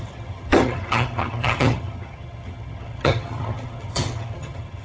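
Dishwasher racks being pushed back in with a clatter of knocks, the sharpest about a second in, then the dishwasher door swung up and shut with a knock near the end.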